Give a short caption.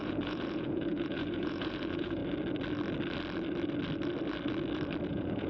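Steady wind and road noise on a bicycle-mounted camera's microphone while riding at speed.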